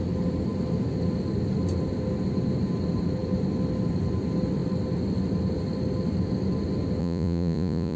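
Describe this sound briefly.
Jet airliner's engines running at taxi power, heard from inside the passenger cabin: a steady low rumble with a thin, steady whine above it.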